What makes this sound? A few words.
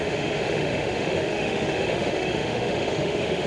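kart engine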